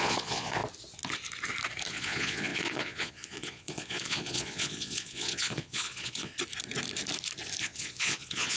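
Thin foil candy wrapper crinkling and tearing in irregular short crackles as a foil-wrapped chocolate Kiss is unwrapped by hand.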